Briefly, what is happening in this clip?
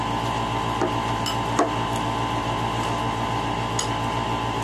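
A metal spoon clinking and scraping now and then against a ceramic bowl while eating, over a steady mechanical hum.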